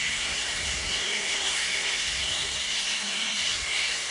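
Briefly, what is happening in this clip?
Ryobi 1600 PSI electric pressure washer running with a steady motor whine over the hiss of spraying soap foam through its soap cup attachment.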